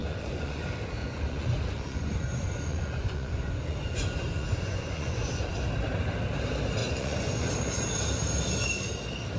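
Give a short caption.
Double-stack intermodal freight cars of a CN train rolling past.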